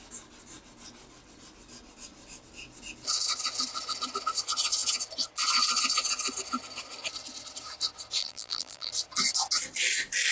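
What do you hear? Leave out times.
Strip of abrasive cloth pulled back and forth, shoeshine-style, across the steel of an old pair of pliers clamped in a vise.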